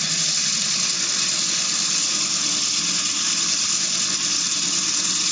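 Water-cooled Gryphon diamond bandsaw running steadily while its blade cuts through an acanthastrea coral skeleton: a steady motor hum under a continuous high grinding hiss.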